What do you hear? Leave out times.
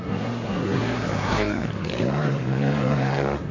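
Several motocross bikes racing on a dirt track, their engines revving hard with pitch rising and falling constantly as riders work the throttle and change gear.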